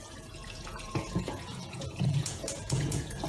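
Water poured from a plastic jug into a stainless steel pressure-cooker pot, splashing onto chunks of bone-in meat, with a few louder splashes past the halfway point.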